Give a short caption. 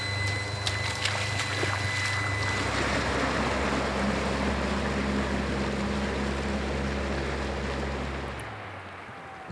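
Jet boat engine running steadily.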